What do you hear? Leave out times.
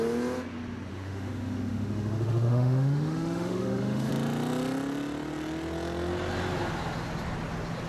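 Engines of modified BMW E36s revving and accelerating away, one car after another, the pitch climbing in repeated sweeps and dropping back at gear changes.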